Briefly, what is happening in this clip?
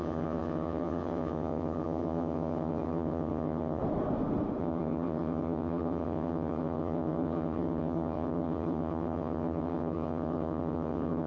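Steady rumble of an 81-717/714 metro train running, heard from inside the car.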